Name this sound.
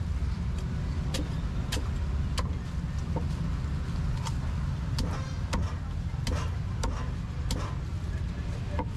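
cleaver chopping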